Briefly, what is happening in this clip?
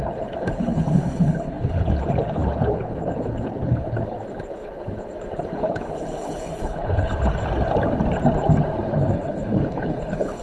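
Underwater sound of a scuba diver's regulator breathing: bubbles gurgling from exhalations.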